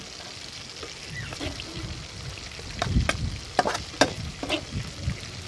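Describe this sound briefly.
Shredded cabbage, carrot and glass noodles sizzling in a hot wok as they are stir-fried, with a steady hiss.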